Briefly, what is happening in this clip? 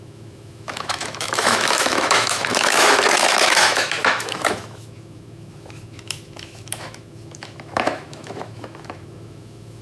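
Clear plastic packaging tray and cardboard box being handled.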